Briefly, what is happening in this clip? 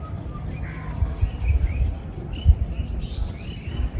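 Small birds chirping in short quick runs of high notes over a steady low outdoor hum.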